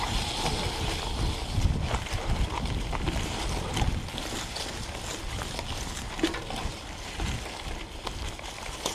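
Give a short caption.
Mountain bike ridden over a leaf-covered dirt trail: tyres rolling over dry leaves and the bike rattling and knocking over bumps, with a fluctuating low rumble of wind on the microphone.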